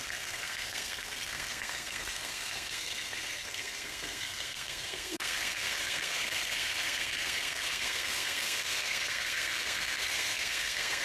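Flour-dredged chicken tenders sizzling steadily as they shallow-fry in olive oil and butter in a skillet. The sizzle jumps suddenly louder about halfway through.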